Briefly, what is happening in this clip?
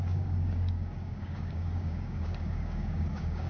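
Steady low machine drone echoing in an underground parking garage, with a few light clicks over it.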